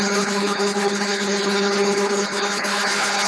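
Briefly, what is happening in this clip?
Electric hand sander running steadily with its pad pressed on hardened body filler over fiberglass: a constant motor hum under a sanding hiss.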